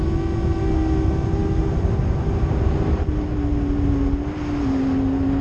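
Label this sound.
drone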